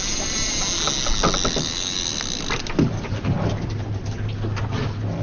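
Handling noise on a fishing boat, a few clicks and knocks over a steady hiss, then from about three seconds in a steady low hum of an idling boat engine.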